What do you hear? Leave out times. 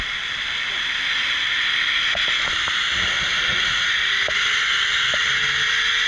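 Zipline trolley running along the steel cable: a steady rushing hiss that grows louder as the ride speeds up, with a faint whine rising slowly in pitch and a few sharp clicks.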